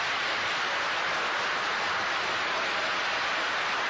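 A large seated assembly applauding, a steady dense clapping without a break.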